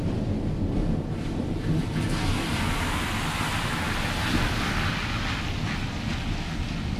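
A car passes on a wet road, its tyre hiss swelling through the middle and fading away, over a steady low rumble of wind on the microphone.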